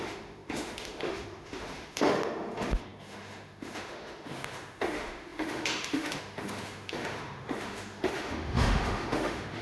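Footsteps going down tiled stairs and along a tiled hallway, a step every half second or so, with a louder thump and a sharp knock about two seconds in. A faint low hum lies under them.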